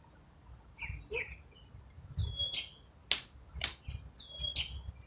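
A bird calling: two short, high calls about two seconds apart, each sliding down onto a briefly held note. A few sharp clicks fall between them.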